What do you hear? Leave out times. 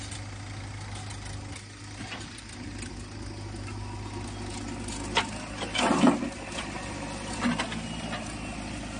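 JCB 3DX backhoe loader's diesel engine running steadily while it digs soil and loads it into a tractor trolley, with scattered knocks from the bucket and arm.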